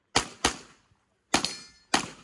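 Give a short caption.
Handgun shots fired rapidly in an IPSC stage: a long run of sharp cracks, mostly in quick pairs and short strings of three to five, with brief pauses between groups as the shooter moves between positions, each shot ringing briefly.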